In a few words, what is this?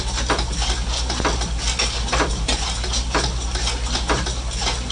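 clock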